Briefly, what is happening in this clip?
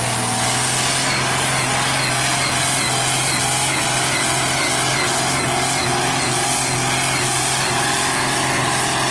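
Ford tractor's diesel engine running hard at a steady high speed under full load while it drags a tractor-pulling sled, its exhaust note holding level.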